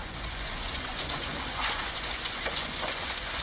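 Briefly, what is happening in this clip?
Dust and small debris from a tower collapse raining down: a steady rushing hiss thick with small patters and ticks, like heavy rain, over a low rumble. A faint steady high tone runs underneath.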